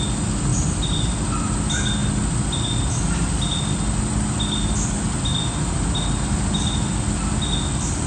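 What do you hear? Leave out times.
Insects chirping and buzzing in the trees.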